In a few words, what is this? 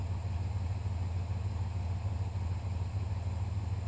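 car engine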